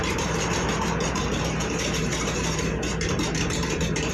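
Wire whisk beating melted butter, sugar and eggs in a glass mixing bowl: a rapid, steady clicking and scraping of the wires against the glass, stopping near the end.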